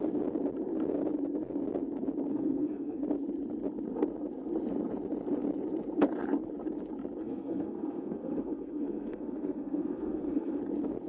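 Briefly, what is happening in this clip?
Mountain bike rolling down a dirt forest trail, heard from a camera mounted on the bike: a steady rumble of tyres and wind, with a few sharp knocks and rattles as it goes over bumps.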